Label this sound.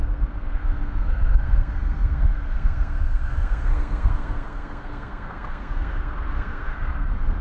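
road traffic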